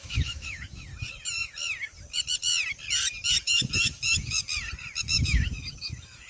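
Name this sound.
birds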